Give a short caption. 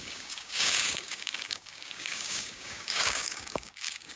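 A few slow footsteps crunching and rustling through dry fallen leaves, with small clicks and snaps of leaves and twigs underfoot.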